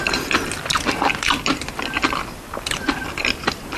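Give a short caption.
Close-miked biting and chewing of a slab of Spam luncheon meat dipped in sauce.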